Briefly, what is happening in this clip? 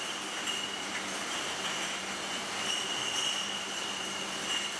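Automatic glass bottle washing machine and its bottle conveyor running steadily: a constant mechanical noise with a steady high whine and a low hum.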